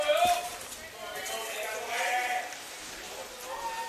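Distant voices of players and spectators calling out at a ballfield, faint drawn-out shouts heard under the quiet field ambience: one near the start and a longer one around the middle.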